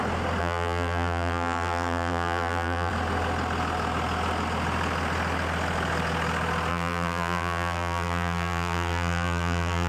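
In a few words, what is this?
diesel truck engine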